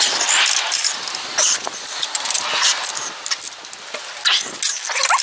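Metal clicks, knocks and scraping from a spanner working a centre-stand mounting bolt tight under a motorcycle, irregular and close to the microphone, with a short rising squeak about five seconds in.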